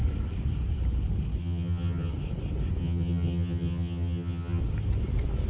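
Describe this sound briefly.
Cicadas buzzing in a steady high drone, over a low rumble of wind on the microphone.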